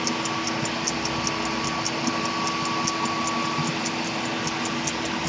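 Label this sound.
pocket watch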